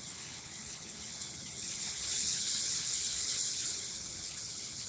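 Water poured from a measuring cup into a hot pan of browned chicken, garlic and onion, sizzling and rushing, louder for a couple of seconds in the middle.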